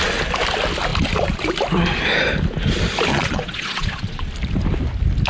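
Water splashing and sloshing in short, irregular bursts as a trout thrashes in a landing net drawn in at the bank, with wind rumbling on the microphone.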